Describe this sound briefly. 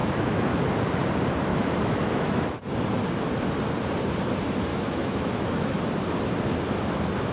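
Mountain waterfall cascading through a rocky gorge.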